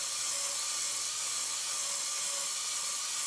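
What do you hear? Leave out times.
Cordless drill motor whining steadily with its trigger taped part-way down for a slower speed, driving a Woodward Fab bead roller through a chain and gears while a strip of sheet metal is rolled through.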